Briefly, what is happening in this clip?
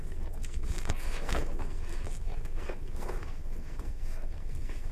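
A boy biting into and chewing chunks of raw watermelon, a steady string of short, irregular bite and chew sounds close to the microphone.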